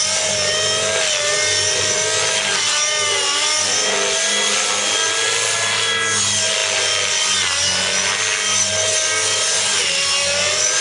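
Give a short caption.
Radio-controlled helicopter with a Gaui 37SZH nitro glow engine and muffler, running hard at high revs with rotor-blade noise, its pitch rising and falling over and over as it is thrown through 3D manoeuvres.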